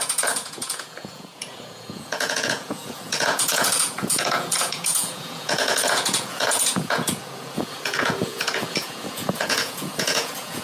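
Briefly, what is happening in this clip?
Wooden mallet striking the handle of a wood chisel as it cuts into a block of wood: sharp knocks in quick runs with short pauses between them.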